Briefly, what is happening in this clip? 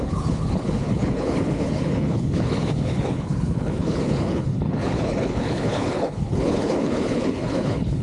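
Wind buffeting the microphone while skiing fast downhill, with the skis hissing and scraping over firm snow; the noise is loud and unbroken, with brief dips here and there.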